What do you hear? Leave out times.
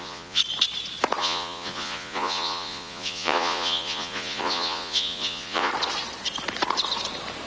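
Tennis rally on a hard court.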